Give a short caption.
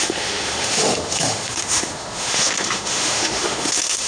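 A hand tool digging into and lifting well-rotted horse manure from a wooden compost bay.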